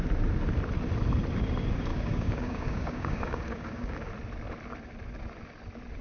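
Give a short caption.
Mountain bike rolling down a loose gravel track: tyres crunching over stones with a steady rumble and scattered small clicks and rattles.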